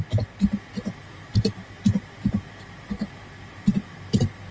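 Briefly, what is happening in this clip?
Computer keyboard being typed on, a string of irregular key clicks as a web address is entered.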